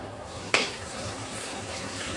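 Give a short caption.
Hand washing-up at a stainless-steel sink.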